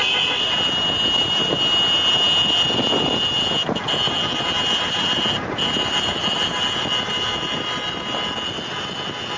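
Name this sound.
car horn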